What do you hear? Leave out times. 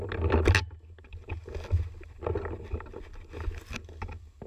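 Rough handling, rustling and rumble from a camera mounted on a game gun as the player moves.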